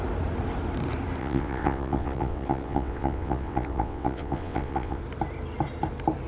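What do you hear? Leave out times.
Low rumble of a passing vehicle, slowly fading.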